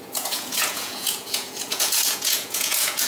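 Baking paper crinkling and crackling irregularly as hands press and tuck a sheet of puff pastry into a lined baking tin, starting about half a second in and getting busier toward the end.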